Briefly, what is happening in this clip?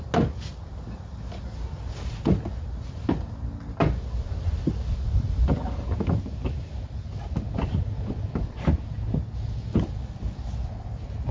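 Hard plastic wall panels of an Aerobin compost bin knocking and clicking as they are handled and fitted into place: scattered sharp knocks.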